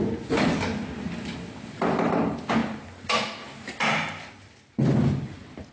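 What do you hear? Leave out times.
Metal clunks and knocks from the rear locking bars and ramp of a Bockmann Portax Esprit horse trailer being unlatched and lowered, about seven separate impacts.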